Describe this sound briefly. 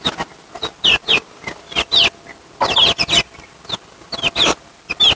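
A small flock of backyard chickens, young white broilers and hens, peeping and clucking quietly while they forage. Short, high calls come in quick runs all the way through.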